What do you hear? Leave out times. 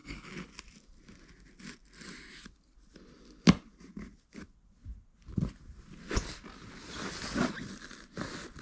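Box packaging being cut and torn open by hand: intermittent scraping, tearing and crinkling.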